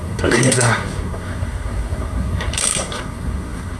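Hand ratchet clicking in two short bursts, about half a second in and near three seconds in, as it is swung back and forth to break loose the camshaft sprocket bolts on a V6 engine.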